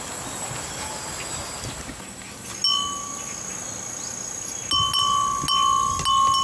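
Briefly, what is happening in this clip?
Japanese glass wind chime (fūrin) ringing in the breeze.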